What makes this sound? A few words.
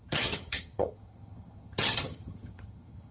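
air rifle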